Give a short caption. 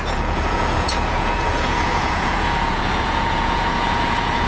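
Heavy-duty wrecker truck's diesel engine running as the truck moves slowly past.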